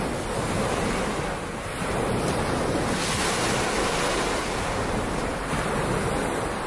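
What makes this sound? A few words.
sea waves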